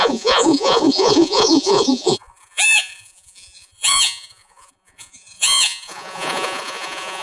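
A rapid run of short, repeated calls for about two and a half seconds. Then come three loud, shrill squawks of a rainbow lorikeet, a second or so apart. After that, a steady hiss of surf washing in.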